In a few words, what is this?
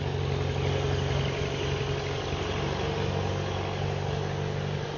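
engine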